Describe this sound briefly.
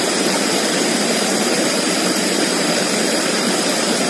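Small stream rushing steadily, water spilling over a low cascade into the channel.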